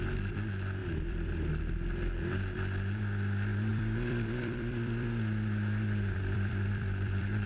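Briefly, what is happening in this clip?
Dirt bike engine running under way on a dirt trail, its pitch rising and falling again and again as the throttle is opened and closed, with a steady hiss over it.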